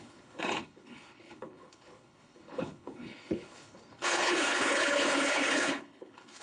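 Knocks and clunks of a Johnson 25 hp outboard motor being handled and shifted on its stand, with a loud, steady mechanical whirr lasting under two seconds about four seconds in.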